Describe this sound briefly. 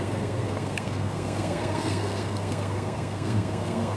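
Steady low machine hum of the dining room.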